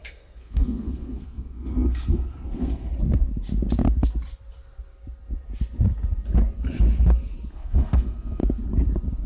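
Handling noise on a hand-held camera's microphone as it is moved: irregular low thumps and rumbling with scattered sharp knocks, loudest around the middle and again near the end.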